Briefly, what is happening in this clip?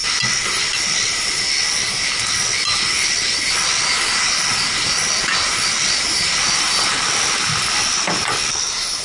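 Crickets chirping steadily, with scattered clinks and knocks of metal utensils and a pan.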